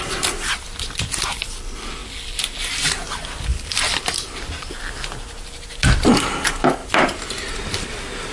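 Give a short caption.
Black tape being pulled off its roll and wound tightly around a rifle stock and receiver. There are several loud peeling rips spread through, each as a length comes off the roll, with rustling and clicks of handling between them.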